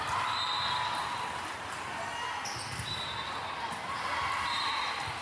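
Athletic shoes squeaking on a gym floor a few times during play, with voices echoing in the hall.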